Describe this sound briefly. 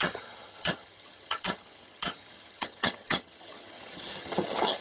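Hammer tapping a collar-type seal driver, driving a new oil seal home into a Honda CBR1000F front fork slider.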